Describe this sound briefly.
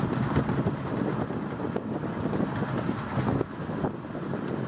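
Miniature steam train in motion, heard from one of its coaches: a steady rumble of wheels on the track with many small clicks and knocks.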